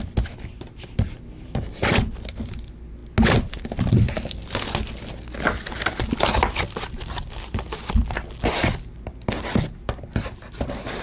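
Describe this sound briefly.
Sealed cardboard hobby boxes of trading cards being handled and moved about: irregular knocks and taps of the boxes, with packaging crinkling and tearing.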